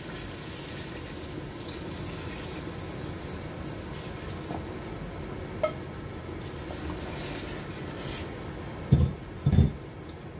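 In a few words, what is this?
frying food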